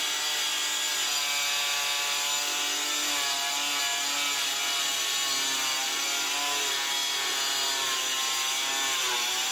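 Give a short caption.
Handheld angle grinder with a cutting disc running steadily as it cuts a 4 mm GRC fibre-cement board, a motor whine over the hiss of the disc grinding through the board.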